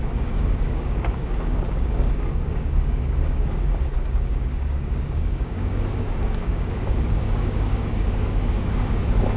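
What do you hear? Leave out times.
Jeep engine running at low speed on a rough dirt track, with wind buffeting the hood-mounted camera's microphone and occasional small clicks from the road.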